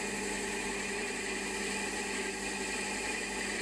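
Warco metal lathe running, its tool turning down the diameter of an old V-belt handwheel: a steady machine whine with a high tone.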